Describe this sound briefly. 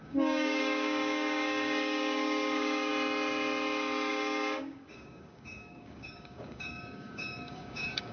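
Diesel locomotive's air horn sounding a long blast, a short one.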